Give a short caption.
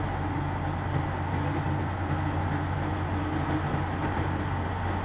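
Tugboat diesel engines running steadily: a constant low drone with an even hum and a faint higher tone above it.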